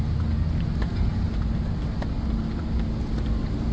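Steady low background rumble with a faint steady hum, and a few faint ticks over it.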